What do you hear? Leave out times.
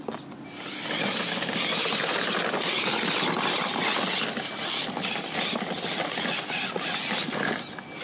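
1:10-scale RC rock crawler driving, its small motor and gears whirring unevenly and swelling louder in stretches.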